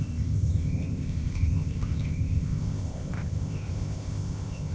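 A few faint, short, high chirping calls from a small animal, spread over a few seconds, over a steady low hum.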